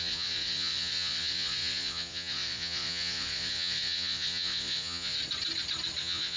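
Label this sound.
insects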